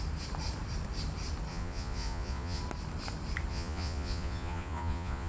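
Insects chirping in a steady high pulse, about three pulses a second, over a low steady rumble. A sharp click comes a little after two and a half seconds in, with a few faint short chirps.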